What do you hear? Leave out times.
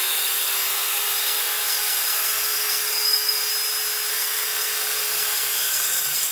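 Evolution steel chop saw with its carbide-tipped blade running steadily and cutting through 3-inch angle iron.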